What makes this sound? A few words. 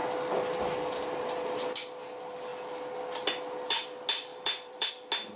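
hammer on anvil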